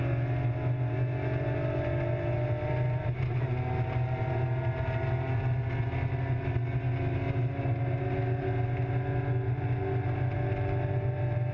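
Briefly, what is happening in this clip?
BMW E36 325's M50 inline-six race engine heard from inside the cabin under hard driving.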